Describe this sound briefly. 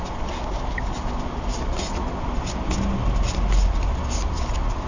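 Photocards being handled: slid out of their card sleeve and flipped through by hand. Light clicks and flicks of card against card.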